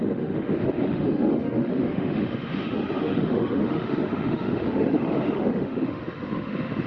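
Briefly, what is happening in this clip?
Wide-body jet airliner engines running.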